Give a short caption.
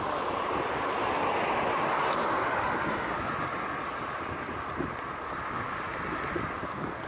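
Wind rushing over the microphone of a camera carried on a moving bicycle.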